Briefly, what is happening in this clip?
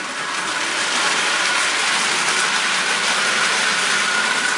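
Marx toy train running on the track, its rumble growing louder as it comes close.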